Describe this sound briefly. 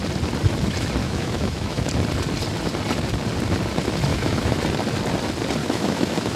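Water splashing and sloshing as someone wades waist-deep through a flooded canal and works a fishing net by hand, over a steady hiss.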